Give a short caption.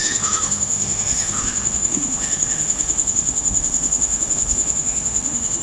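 A cricket chirring: one continuous high, rapidly pulsing trill that never stops.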